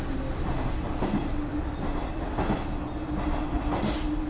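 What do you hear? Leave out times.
A railcar running along the track: a steady rumble of wheels on rail with a droning engine note.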